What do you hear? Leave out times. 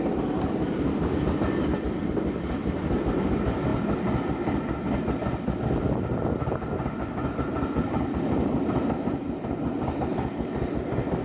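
Passenger coaches running along the track at speed, wheels clicking over the rail joints in an irregular rhythm. Wind rushes past the microphone, which is held out of the carriage window, and covers most of the distant steam locomotive's sound.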